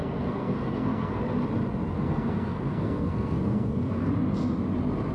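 A pack of V8-engined BriSCA F1 stock cars racing together, their engines running hard in a continuous loud din with revs that rise and fall.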